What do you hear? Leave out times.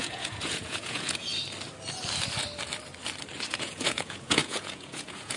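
Crinkling, rustling handling noise with many small sharp crackles.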